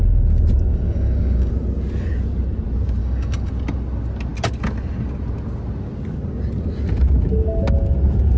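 Vehicle engine idling, a steady low rumble heard from inside the cabin, with a few sharp clicks and knocks. Near the end there is a short run of three stepped tones.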